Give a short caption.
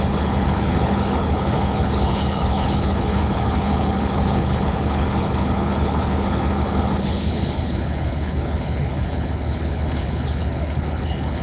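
KiHa 48 diesel railcar heard from inside while running: a steady engine drone and wheel rumble, broken by a few brief high-pitched squeals.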